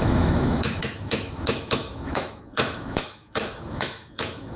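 Steady light taps on a steel helicopter main shaft used as a drift, driving a small bearing out of a brushless motor's aluminium end housing, starting about half a second in and repeating two to three times a second.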